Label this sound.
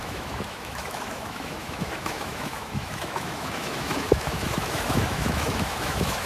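river water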